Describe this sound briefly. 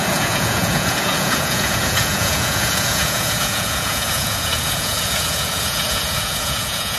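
John Deere tractor engine running steadily with heavy mechanical noise.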